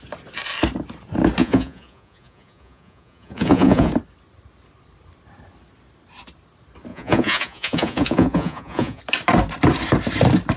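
A pair of sneakers being handled and shifted on a cardboard shoebox: rustling and scraping in several bursts, with a few sharp knocks near the end as the shoes are set down.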